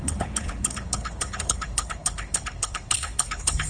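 Low road rumble inside a moving car's cabin, with a quick, uneven run of light ticks, several a second.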